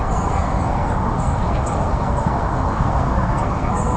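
Steady low rumbling noise, with faint short chirps and high blips scattered over it.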